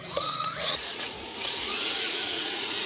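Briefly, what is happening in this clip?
Small electric motors and gear drives of radio-controlled rock crawlers whining, the pitch rising and falling with the throttle, with a few sharp clicks.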